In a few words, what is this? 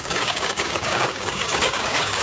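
balloons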